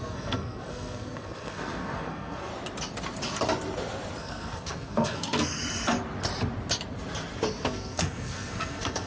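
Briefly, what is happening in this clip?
Automated stator laser-welding machine running: pneumatic cylinders clack and knock as they actuate, with several short hisses of air venting, over a steady machine hum.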